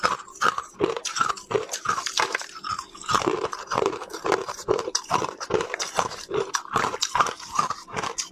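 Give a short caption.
Carbonated white ice being bitten and chewed close to a clip-on microphone.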